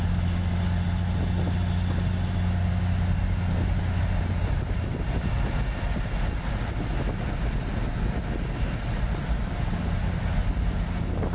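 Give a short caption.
KTTA Cummins diesel in a Peterbilt 359 running steadily at highway speed, heard from inside the cab: a loud, even, deep engine drone over a haze of road and wind noise.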